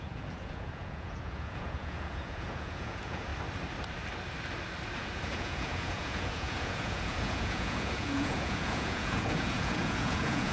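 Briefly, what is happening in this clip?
EP1M electric locomotive and its passenger carriages approaching and passing.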